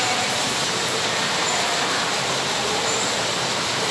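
Steady, even background noise: a constant rushing hiss with no change in level.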